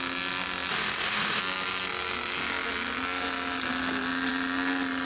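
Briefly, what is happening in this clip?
Radio-controlled model airplane flying overhead.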